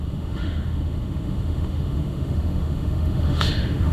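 Low, steady rumble in a parked electric car's cabin, slowly getting a little louder, with a short tick near the end.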